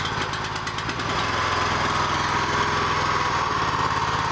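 Honda single-cylinder petrol engine on a walk-behind tractor, just started cold on one recoil pull, running steadily on choke with a little throttle. Its low note shifts slightly about three and a half seconds in.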